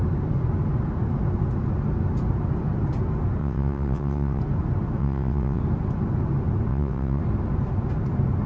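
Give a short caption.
Cabin noise of a Boeing 777-300ER in flight: a steady, deep rush of airflow and engines, with a few faint light clicks.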